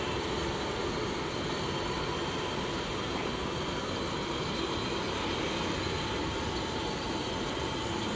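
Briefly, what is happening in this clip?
Malpuas deep-frying in a large kadhai of hot oil: a steady sizzle as fresh batter is poured in among the frying cakes.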